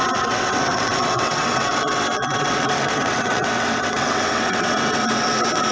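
Wood sawdust making machine running under load, its rotating blades cutting a log fed into it down to sawdust: a steady, dense grinding noise with faint steady tones over it.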